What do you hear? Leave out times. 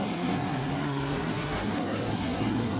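Dirt late model race cars' V8 engines running hard on a dirt oval, the engine pitch rising and falling over and over as they accelerate and lift.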